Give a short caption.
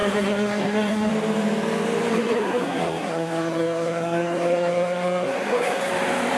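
A steady procession of GT race cars, Porsche 911s among them, driving through a corner on the formation lap. Several engine notes overlap, each rising and falling as the cars accelerate and pass, with no break in the sound.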